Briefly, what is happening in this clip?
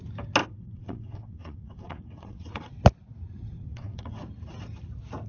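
Pliers working a small rubber hose off its fitting under the hood: scattered metallic clicks and rubbing of the jaws.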